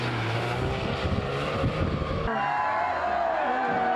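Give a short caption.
Rally cars driving hard past the camera one after another, engines revving up and dropping back between gear changes, with tyre and road noise; the sound changes abruptly several times as one car gives way to the next.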